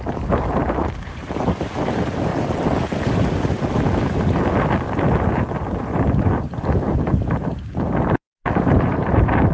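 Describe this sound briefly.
Wind buffeting a phone microphone over the sea.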